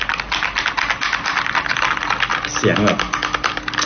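Keychron K2 mechanical keyboard with red switches, its keys pressed rapidly by fingers: a fast run of keystrokes, about ten a second, that sound very solid.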